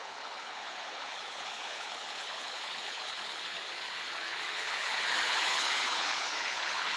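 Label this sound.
car tyres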